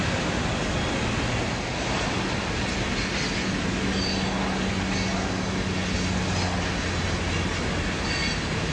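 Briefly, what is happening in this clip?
Bucket truck's engine running with its hydraulic system working the aerial boom as it is folded and rotated toward its stowed position.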